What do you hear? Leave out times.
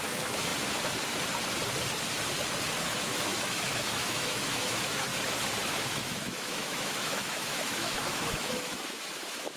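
Water cascading down the tiers of a brick fountain and splashing into its pool.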